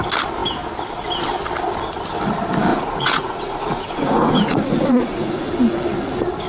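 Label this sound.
insects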